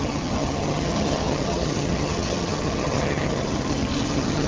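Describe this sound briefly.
Sport quad's single-cylinder four-stroke engine revving up and down while riding, with other dirt bikes' engines revving around it and wind noise on the microphone.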